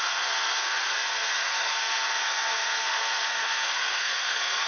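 Small bench belt sander running steadily, with a steady whine over the rush of the belt, used to grind a golf club's ferrule down to finish.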